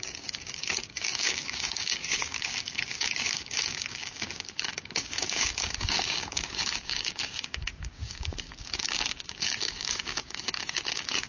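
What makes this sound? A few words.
plastic packaging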